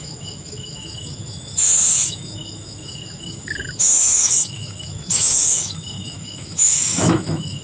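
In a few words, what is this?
owl chick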